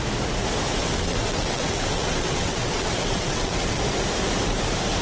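Steady rush of turbulent water pouring through below a dam.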